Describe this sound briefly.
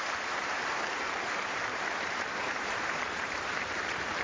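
Large audience applauding steadily in a standing ovation.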